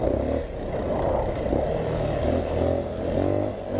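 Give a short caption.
Dirt bike engine running on a rough trail, the throttle opening and closing, with wind buffeting the microphone.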